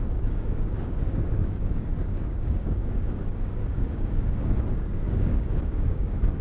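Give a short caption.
Steady wind rushing over the microphone with road and engine noise from a vehicle on the move.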